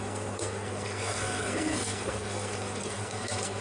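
A metal ladle stirring thick, browned mutton masala in an aluminium pressure cooker, with sizzling that swells about a second in. The ladle clinks against the pot twice, over a steady low hum.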